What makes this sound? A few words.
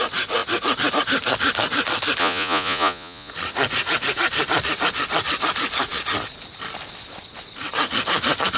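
hand saw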